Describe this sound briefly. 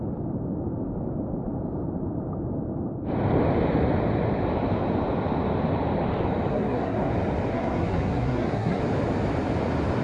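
Steady rushing of a shallow, rocky mountain river's rapids.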